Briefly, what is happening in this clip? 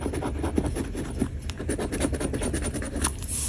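A large metal coin scratching the silver coating off a paper scratch-off lottery ticket: rapid, rasping strokes one after another.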